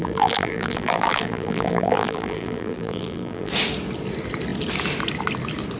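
Soapy water squelching and sloshing as a hand rubs a plastic toy elephant in a tub of suds, with a sharp splash about three and a half seconds in, then water running off the lifted toy near the end.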